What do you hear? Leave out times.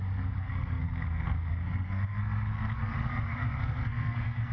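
Snowmobile engine running steadily at trail speed, its pitch drifting up and down a little as the throttle changes.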